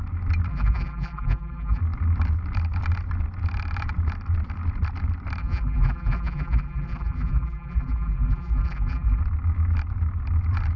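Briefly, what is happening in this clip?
Wind rushing over a mountain bike camera's microphone as the bike rolls along, heavy and rumbling.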